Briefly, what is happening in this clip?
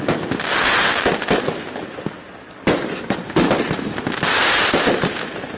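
Loud finale barrage of 1.3G display fireworks: aerial shells bursting in rapid, overlapping bangs.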